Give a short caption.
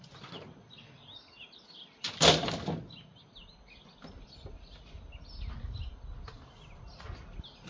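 Wooden boards and a lattice panel knocking and clattering as they are pulled from a scrap-wood pile: a handful of sharp knocks.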